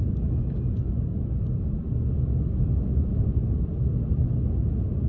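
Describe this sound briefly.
Steady low rumble of a Renfe Class S120 high-speed train running, with a few faint clicks.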